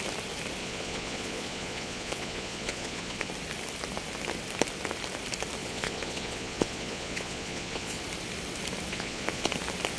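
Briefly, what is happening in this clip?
Rain falling steadily on a surface, with scattered louder single drops.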